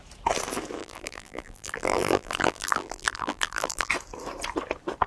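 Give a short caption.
Close-miked crunching and chewing of a breaded fried chicken cutlet dipped in sauce: several loud crunchy bites at irregular intervals over continuous crackly chewing.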